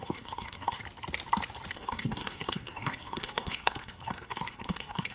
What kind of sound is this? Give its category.
Sound effects > Animals